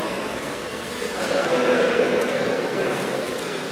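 Audience applauding in a large echoing hall, a steady spell of many hands clapping as an award is handed over.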